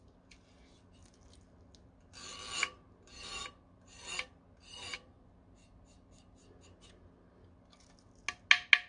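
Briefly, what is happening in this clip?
Hands handling a Gigabyte GeForce RTX 4070 Super Aero OC graphics card: fingers rub and scrape over its metal backplate and heatsink fins in four short rasping strokes.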